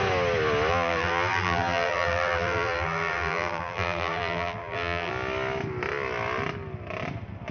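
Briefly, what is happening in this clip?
Trail motorcycle engines revving hard and unevenly under load, their pitch swinging up and down as the bikes climb a steep, rutted dirt track.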